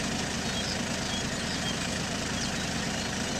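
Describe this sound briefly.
Small farm tractor engine idling steadily, with an even low chugging.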